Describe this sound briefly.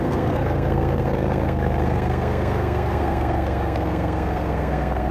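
Honda VTX 1300R V-twin running through Hard Krome K2 exhaust pipes with Michael's Resonators baffles.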